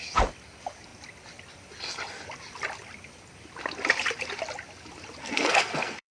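Pond water sloshing and splashing in several bursts as a person wades out of waist-deep water, with a single thump about half a second in. The sound cuts off abruptly near the end.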